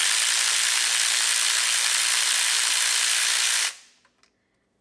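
Power ratchet running steadily as it spins out a 10 mm bolt holding a bracket near the starter, then stopping abruptly about four seconds in.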